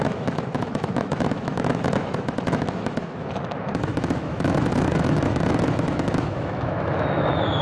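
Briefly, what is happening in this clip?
Fireworks display: a dense, loud run of crackling bangs and pops.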